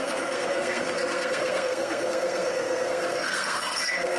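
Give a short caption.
Milling machine spindle driving a large twist drill into a metal bar held in the vise, running steadily with grinding cutting noise.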